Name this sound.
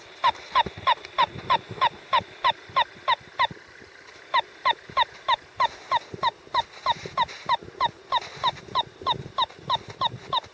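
electronic locator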